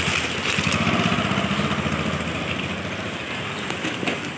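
Low, rapidly pulsing rumble of a motor vehicle's engine, loudest at first and gradually fading away.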